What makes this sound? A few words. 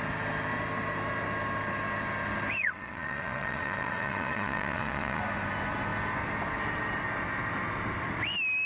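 excavator engine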